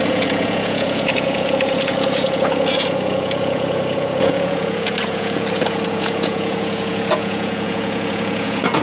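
Volvo EC20 mini excavator's diesel engine running at raised throttle under hydraulic load as its arm-mounted wood splitter drives a wedge through a red oak round, with scattered sharp cracks and knocks of the wood splitting. The engine note drops slightly about halfway through.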